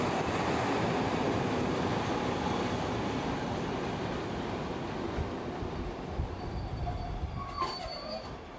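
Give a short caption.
Class 117 first-generation diesel multiple unit at a station, its wheels running on the rails and its underfloor diesel engines droning.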